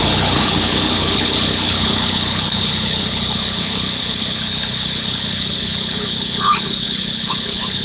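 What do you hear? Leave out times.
Steady high-pitched drone of an insect chorus, with a few faint short chirps and several sharp ticks.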